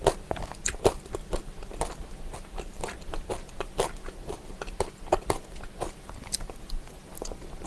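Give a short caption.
Close-miked eating of spicy seasoned raw oyster salad (saenggul-muchim) with vegetables: steady chewing and biting, with many small clicks and crunches.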